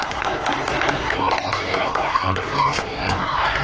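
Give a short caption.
Many voices calling and shouting across a lacrosse field, short overlapping shouts with scattered sharp clicks.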